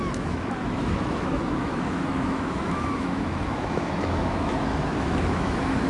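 Steady low rumble of a moving car heard from inside, with a newborn kitten in a plastic carrier giving faint, short high mews at the start and again about three seconds in.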